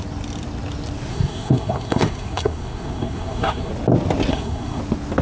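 A few scattered knocks and taps from gear being handled in a fishing boat, the loudest about three and a half seconds in, over a faint steady hum.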